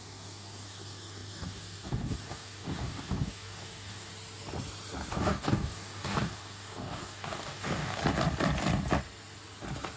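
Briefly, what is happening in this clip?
Vacuum cleaner running steadily with a low hum and rushing suction, as it picks up balloons and fluff. Frequent irregular knocks and rattles come and go over it.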